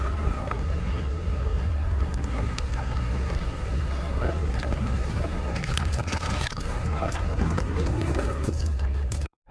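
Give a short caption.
A truck engine idling steadily, with occasional clinks and knocks of chain and metal as the axle is secured on the truck bed.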